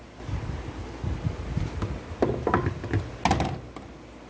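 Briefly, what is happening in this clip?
Cardboard milk and juice cartons set down and shuffled in a plastic fridge door shelf: a series of soft thumps and knocks with a few sharper clicks, over a low steady hum.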